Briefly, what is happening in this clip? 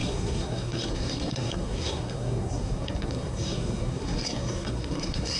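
Auger bit in a hand brace boring into a poplar board, giving a faint crunch and crackle of wood fibres being cut, with scattered small ticks.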